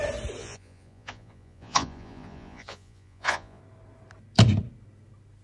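Sharp clicks and knocks, about five over four seconds, the last and loudest with a dull thump, as a cable plug is pushed and worked into a black device's socket. A low steady hum runs underneath.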